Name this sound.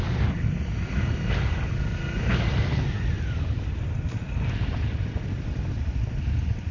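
motorcycle engine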